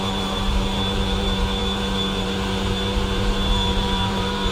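Electric random orbital sander running steadily against the curved end of a pressure-treated board, a constant hum with a high whine over it.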